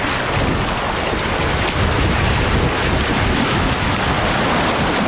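Rushing river water churning around a kayak surfing a small river wave, with paddle strokes in the water and wind buffeting the microphone with a low rumble.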